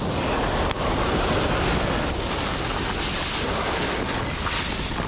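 Wind rushing over an action camera's microphone as a snowboard slides over snow, with a louder hiss of the board's edge carving and spraying snow about two to three seconds in.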